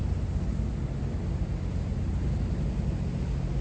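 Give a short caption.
Wind buffeting the microphone on a moving harbour ferry, over the low steady rumble of the boat's engine and rushing water.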